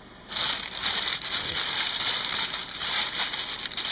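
Overheated grease sizzling in a frying pan on an electric coil hot plate. It is a steady hiss that starts about half a second in, and the grease is hot enough to smoke. A sharp knock comes at the very end.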